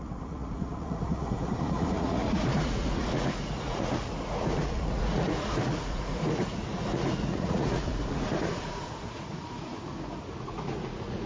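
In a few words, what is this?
train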